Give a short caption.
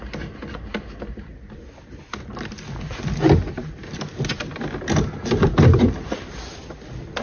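Handling noise as a 12-inch Lowrance HDS Pro display is lifted and fitted onto its dash mount bracket.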